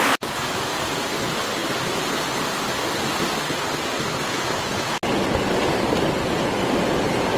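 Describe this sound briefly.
Fast-flowing stream water rushing in a steady wash.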